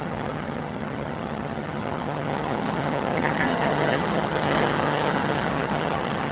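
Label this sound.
ocean waves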